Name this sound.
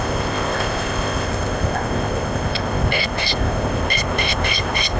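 bird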